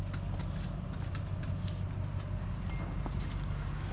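A drag car being rolled by hand out of an enclosed trailer: a string of irregular clacks and knocks as it moves, over a steady low hum.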